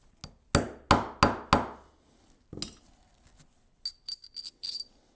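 Steel parts of a Pharos hand coffee grinder's axle and burr assembly being knocked together as the key is fitted: four sharp metal taps about a third of a second apart, each ringing briefly, then lighter, high-ringing metal clinks about three and a half to four and a half seconds in.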